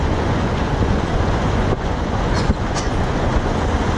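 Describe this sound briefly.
Steady low rumble of a moving vehicle.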